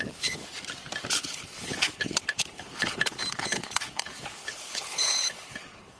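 Hands working on a foam RC plane: rubbing, rustling and small irregular clicks as the battery and wires are pushed into the hatch and the hatch and camera are pressed down. Wind is buffeting the microphone.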